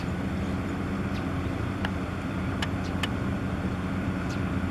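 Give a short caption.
Steady low drone of a passing chemical tanker's diesel engine, a few fixed deep tones under a light hiss, with short high chirps now and then.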